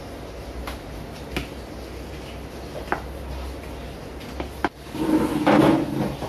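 Wooden rolling pin working dough on a wooden pastry board, with a few light knocks of wood on wood. Near the end comes a louder, clattering bout of handling noise lasting about a second.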